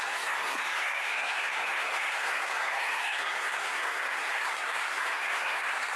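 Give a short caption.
Audience applause breaks out as the band's last note dies away and continues steadily.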